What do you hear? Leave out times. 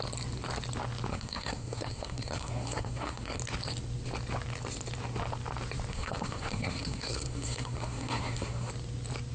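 Close-miked chewing of seasoned potatoes: a steady stream of small, irregular mouth clicks.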